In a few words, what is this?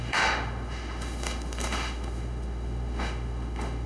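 chewing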